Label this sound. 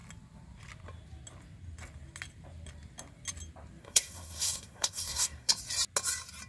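spatula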